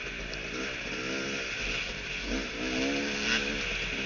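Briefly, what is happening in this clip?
Yamaha dirt bike engine under hard riding, its revs climbing and dropping back again and again as the throttle is worked.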